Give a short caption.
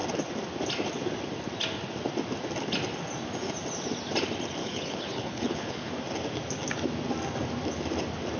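Irregular light ticks and rustles in dry leaf litter as a black woodpecker forages on the forest floor.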